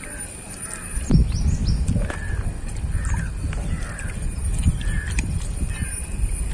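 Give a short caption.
Outdoor ambience.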